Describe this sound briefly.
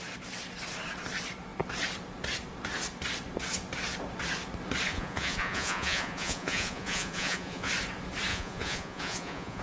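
Palm-fibre mounting brush stroked briskly over damp paper on a glass sheet.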